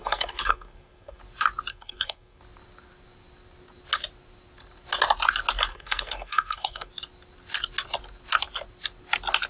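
Typing on a computer keyboard: quick runs of keystrokes, broken by a pause of about two seconds near the middle.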